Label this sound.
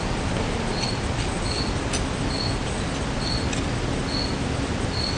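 cricket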